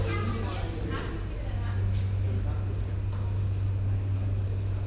cologne, riehler str, rheinseilbahn
sonntäglicher betrieb an der kölner rheinseilbahn, stimmen, das einfahren der gondeln, türen- öffnen und schlagen, das piepen des kartenentwerters, der hochfrequentige motorenbetrieb.
soundmap nrw:
projekt :resonanzen - social ambiences/ listen to the people - in & outdoor
soundmap nrw: social ambiences, topographic field recordings